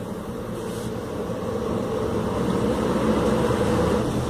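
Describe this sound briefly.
Clicks and knocks of a plastic glue bottle being handled and capped over a glass on a wooden table.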